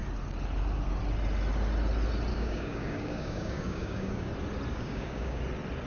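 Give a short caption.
Road traffic passing on a busy city road, cars and a bus going by.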